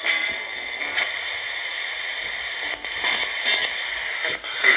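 Ghost box: a Radio Shack 20-125 radio sweeping the band, heard through a Marshall MS-2R mini amplifier. It gives a steady hiss of static broken by brief snatches of broadcast sound, with short dropouts about three seconds in and again near the end.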